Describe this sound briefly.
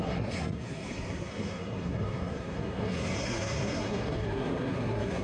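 Thalys TGV-PBKA high-speed train moving out through the station tracks past the listener.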